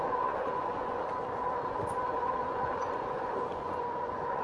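2018 RadRover electric fat-tyre bike riding at a steady speed: a steady two-note hum over a rushing haze of wind and road noise.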